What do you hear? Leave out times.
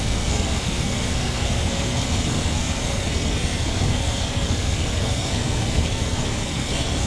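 Light propeller airplane's engine and propeller droning steadily in cruise, heard inside the cockpit as a constant low hum under a hiss of noise.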